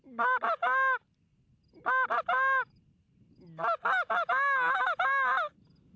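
Goose honking, very loud, in three bursts of quick honks, the last burst the longest.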